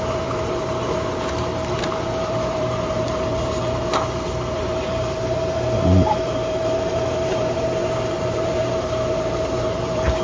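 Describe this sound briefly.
A steady machine hum with one constant tone.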